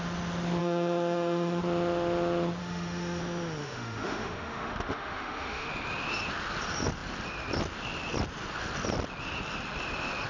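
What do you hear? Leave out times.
Brushless electric motor and propeller of a Parkzone Radian RC glider running at a steady pitch.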